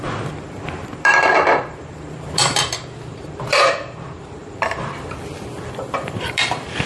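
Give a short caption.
A metal spoon scraping and knocking against a ceramic plate and the rim of an aluminium cooking pot as pounded fish is scraped into boiling broth. There are about eight sharp clinks and clatters, spread unevenly.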